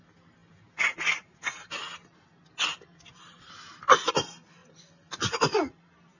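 A person coughing and sneezing in a string of short, sharp bursts, about five in all, with quiet gaps between them.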